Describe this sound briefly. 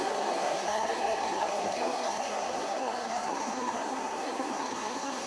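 Home-built GR-5A twin-shaft turboshaft gas turbine, built around a turbocharger and burning propane, running with a steady, loud rush of noise.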